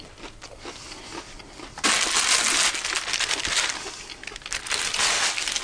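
Plastic parcel satchel crinkling and rustling as it is handled. It starts suddenly about two seconds in, eases briefly around four seconds, then goes on crackling.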